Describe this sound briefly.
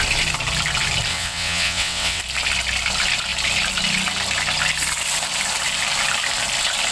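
Raw chicken pieces deep-frying in hot oil in a wok, a steady sizzle full of fine crackling.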